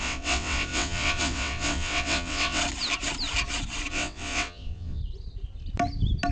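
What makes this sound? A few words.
handsaw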